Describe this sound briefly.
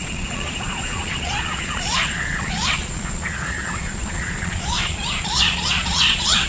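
Bush quail calling.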